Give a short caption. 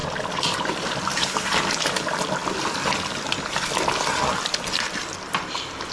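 Chicken simmering in a large aluminium pot of thin masala gravy, bubbling steadily, with a perforated metal ladle stirring through it and clinking against the pot a few times. The chicken is nearly cooked through at this stage, before ghee, mint and coriander go in.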